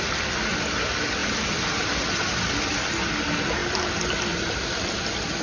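Water falling and trickling from running decorative water fountains, a steady splashing.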